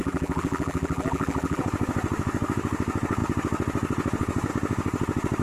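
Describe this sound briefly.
A small engine running steadily out of sight, with a fast, even pulse of beats that never changes speed.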